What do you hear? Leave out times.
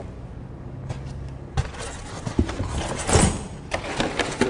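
Styrofoam packing and a cardboard box being handled during unpacking: irregular rustling, scraping and crackling.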